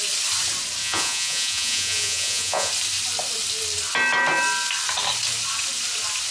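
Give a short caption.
Pieces of meat sizzling in a frying pan on a gas hob, stirred with a wooden spoon.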